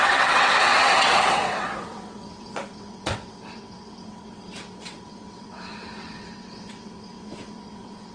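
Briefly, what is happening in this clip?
Handheld electric heat gun blowing steadily.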